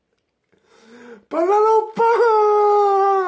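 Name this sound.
man's voice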